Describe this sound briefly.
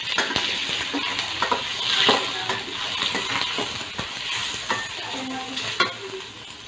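Cubed pork sizzling in hot oil in a stainless-steel wok as it browns, with a metal spatula scraping and clicking against the pan while it is stirred.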